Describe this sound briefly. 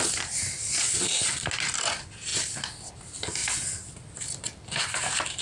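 A sheet of paper being folded by hand and its creases pressed flat with the fingers on a wooden tabletop: irregular rustling and crinkling with short strokes as the fingertips run along the folds.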